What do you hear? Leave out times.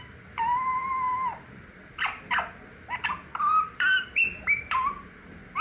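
Indian ringneck parakeet chattering.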